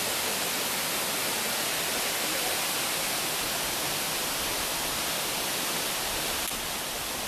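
Waterfall rushing with a steady, even roar of falling water. A single sharp click comes about six seconds in.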